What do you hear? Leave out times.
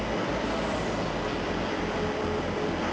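Bucharest metro train pulling out of the station and running off into the tunnel: a steady low rumble from the motors and wheels with a faint steady whine.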